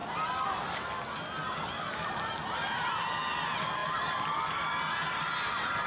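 Many spectators' voices shouting and cheering at a soccer match, swelling louder about halfway through as play reaches the goalmouth.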